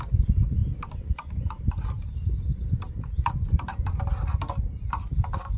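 Long-handled metal spoon stirring in a metal camping mug, clinking and scraping against the inside in quick, irregular taps over a steady low rumble.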